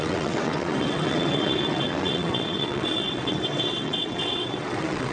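Diesel engines of large farm tractors, a New Holland and then a Massey Ferguson, running as they drive past one after the other. From about half a second in, a high beeping sounds in short, irregular pulses over the engine noise.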